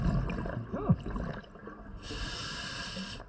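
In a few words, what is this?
scuba regulator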